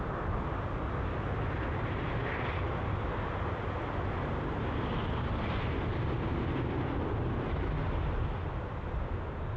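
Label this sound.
jet airliner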